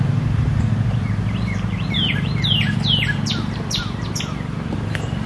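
A songbird sings a quick run of about eight downward-slurred whistled notes, starting about one and a half seconds in, over a steady low hum.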